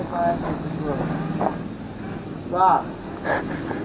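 Small Syma X11 toy quadcopter's motors and propellers buzzing steadily in the air, fading out a little under halfway through, with faint voices over it.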